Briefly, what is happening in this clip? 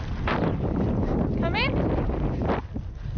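Horse's hooves on grass under the rider, with wind buffeting the helmet camera's microphone.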